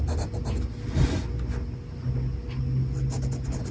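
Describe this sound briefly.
Faber-Castell Pitt Graphite Matt HB pencil scratching and shading on gray sketchbook paper, faint and irregular strokes.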